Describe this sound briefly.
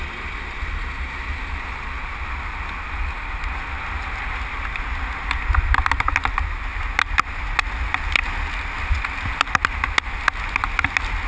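Bicycle riding in traffic heard from a bike-mounted camera: steady wind rumble on the microphone and road hiss from the tyres.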